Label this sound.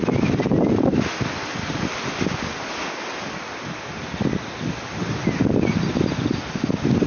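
wind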